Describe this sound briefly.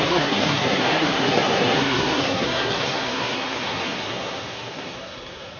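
Gentle surf at the shoreline.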